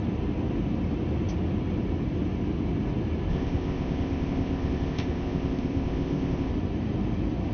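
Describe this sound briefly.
Steady cabin noise of an Airbus A321 in flight on descent, heard from a seat over the wing: engine and airflow noise with a low rumble and a faint steady hum.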